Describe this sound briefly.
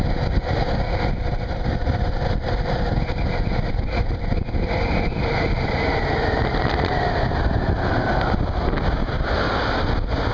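Motorcycle engine running under way, with wind on the microphone. The engine's pitch climbs slowly as it accelerates.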